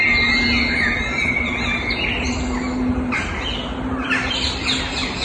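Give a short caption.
Woodland birds singing together, a dense chorus of short chirps and trills from several birds, over a low outdoor rumble.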